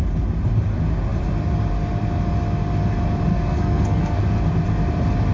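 Nissan Note e-Power Nismo S on the move, heard from inside the cabin: a steady low rumble of road and drivetrain noise. A steady whine joins about a second in and fades just before the end.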